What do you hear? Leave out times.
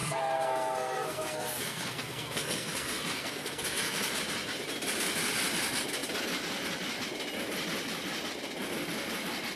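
Metra MP36PH-3S diesel locomotive passing at speed with its engine drone. It sounds its horn: a short blast.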